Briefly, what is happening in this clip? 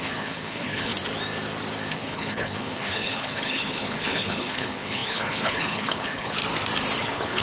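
Outdoor insect chorus.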